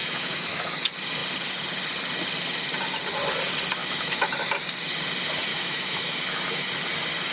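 Steady chorus of night insects trilling, with a few light clicks of chopsticks against bowls and plates.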